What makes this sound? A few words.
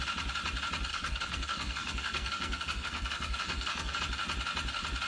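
UTV engine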